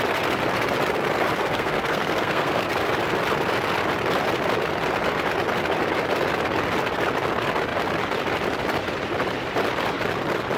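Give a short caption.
Steady rushing ride noise from an open trailer towed along a gravel road behind a diesel pickup truck: tyres on gravel and the truck running blend into one even sound with no clear engine note.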